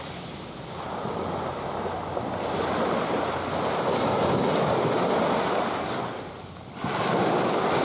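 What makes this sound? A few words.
ocean waves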